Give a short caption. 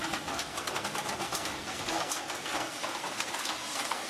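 Heavy rain pouring down in a thunderstorm: a dense hiss full of close, crackling drop impacts.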